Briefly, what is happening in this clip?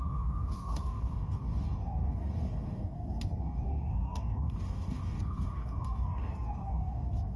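A siren wailing.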